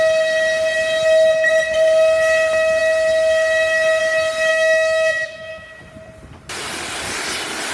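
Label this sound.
steam locomotive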